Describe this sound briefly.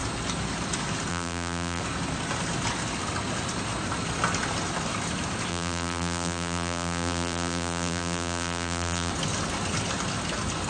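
Tap water running steadily into a stainless steel bar sink while hands are scrubbed and rinsed under the stream during a thorough handwash.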